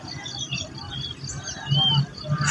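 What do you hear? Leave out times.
Birds chirping in the open.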